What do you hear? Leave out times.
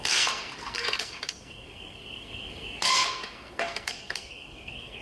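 Umarex Ruger 10/22 pellet rifle, powered by CO2, firing a long series of sharp shots.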